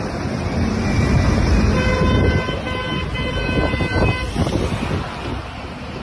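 Street traffic rumbling with wind buffeting the microphone. A vehicle horn sounds one long steady blast starting about one and a half seconds in and lasting about two and a half seconds.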